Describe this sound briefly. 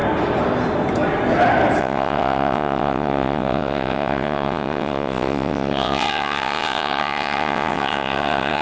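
Indistinct voices of curlers talking among themselves on the ice, under the steady hum of the rink.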